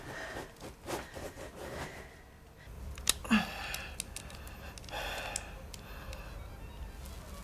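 A woman breathing close up: a sharp intake of breath with a short falling vocal sound about three and a half seconds in, and a breath out a little later, amid small clicks from a plastic object handled in her fingers.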